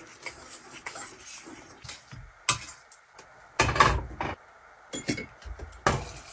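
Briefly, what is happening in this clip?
Stainless steel cookware handled on a portable gas stove: a pot lid lifted and set down, a steel cup emptied into the pot and a jar tipped over it, heard as scattered clinks, knocks and scrapes of metal, a few of them louder.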